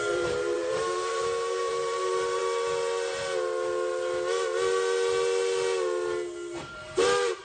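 Steam locomotive's chime whistle blowing one long blast, several tones sounding together, with a slight waver in pitch over a hiss of steam. It cuts off near the end.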